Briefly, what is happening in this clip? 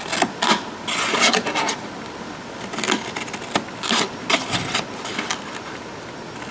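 Small scissors snipping a slit into patterned paper: a series of short, sharp cuts.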